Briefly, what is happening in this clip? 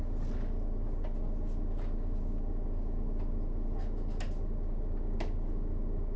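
Mercedes-Benz Citaro O 530 city bus idling at a standstill: a steady, even engine hum with no revving.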